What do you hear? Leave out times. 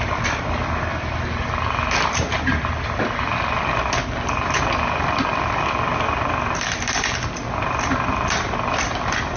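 Light, irregular clicks and taps of a kitten batting a small toy about on a hard wood-look floor, the toy and claws tapping the floor.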